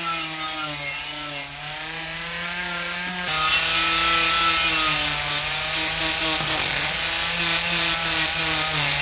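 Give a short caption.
Handheld rotary tool with an abrasive wheel grinding the brass tank of a kerosene stove, its motor whine dipping and rising in pitch as the wheel is pressed on and eased off.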